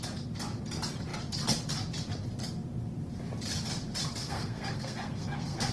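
Outdoor ambience in light rain: a steady low rumble under irregular groups of short, high-pitched ticks, each group lasting about a second.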